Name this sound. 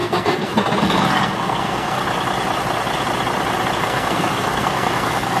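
diesel engine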